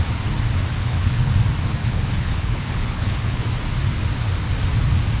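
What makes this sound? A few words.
insects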